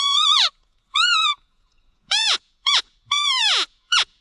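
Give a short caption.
Repeated animal calls.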